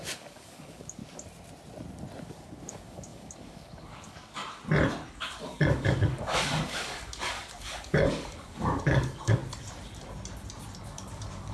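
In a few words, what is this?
pig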